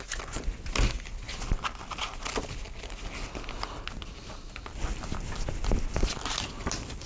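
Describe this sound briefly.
Paper instruction booklet being handled and its pages turned: rustling and crinkling paper with a few sharp taps.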